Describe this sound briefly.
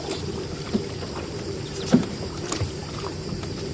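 A canoe being paddled on flat water: faint paddle strokes and drips.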